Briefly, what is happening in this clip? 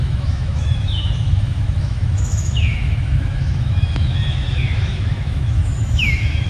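Birds calling.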